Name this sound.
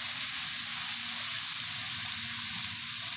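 hiss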